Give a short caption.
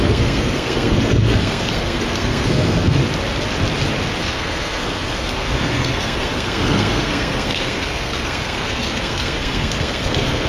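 Thunderstorm: steady rain falling on pavement.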